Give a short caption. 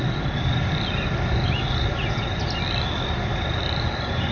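Outdoor field ambience: a steady low rumble under a continuous run of rapidly repeated high chirps and trills.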